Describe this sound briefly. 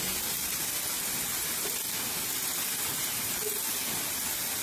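Piston filling machine running: a steady hissing rush with a few faint clicks.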